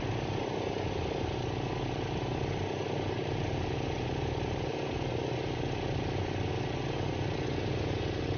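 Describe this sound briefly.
Homemade powered post driver hammering a wooden dock piling down, a continuous rapid pounding that does not let up, with an engine running steadily underneath.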